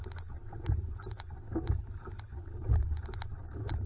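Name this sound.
canoe paddling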